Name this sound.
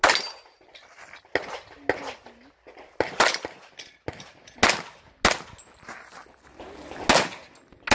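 pistol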